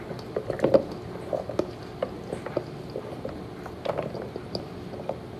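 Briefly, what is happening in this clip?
Stainless steel mixing bowl knocking and clattering against the rim of a plastic bowl as salad is tipped out of it.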